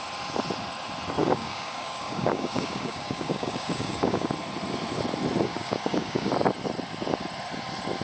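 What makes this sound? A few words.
helicopter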